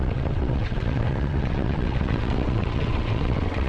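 Motorcycle riding along a road, with its engine and wind buffeting the microphone making a steady rush of noise.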